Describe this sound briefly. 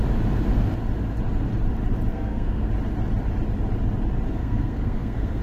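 Steady low rumble of a car driving on a wet road, heard from inside the cabin.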